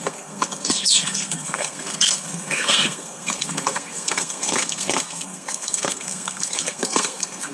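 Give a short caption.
Garden birds at a feeder: wings flapping and many sharp taps, with a few short high calls that fall in pitch.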